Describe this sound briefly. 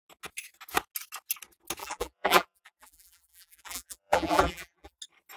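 Metal C-clamps and bar clamps being unscrewed and taken off a glued wooden axe handle: irregular clicks, knocks and scrapes of metal on wood and metal.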